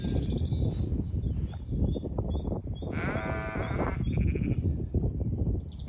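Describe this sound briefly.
Zwartbles ewes and lambs bleating again and again, several calls loud and close, with small bird chirps of the dawn chorus behind.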